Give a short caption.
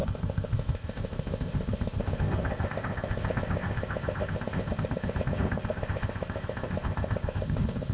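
A fishing boat's engine running steadily, its rapid firing pulses even throughout, with men's voices talking over it now and then.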